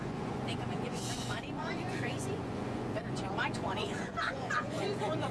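Tour boat's engine running steadily while underway, a constant low drone with wind and water noise over it.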